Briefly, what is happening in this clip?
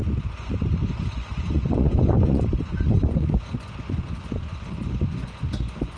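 Box truck's engine idling steadily, with irregular clanks, knocks and rumbles as a loaded pallet is moved on a hand pallet jack across the truck's lowered liftgate and onto the pavement.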